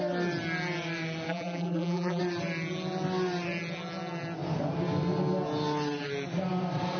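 Several two-stroke 120cc underbone racing motorcycles revving hard on the track, their engine pitches rising and falling and overlapping; one bike passes close about five and a half seconds in.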